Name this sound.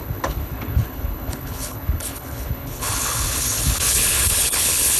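airbrush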